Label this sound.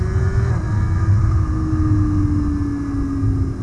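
motorcycle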